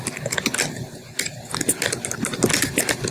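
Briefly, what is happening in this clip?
Typing on a computer keyboard.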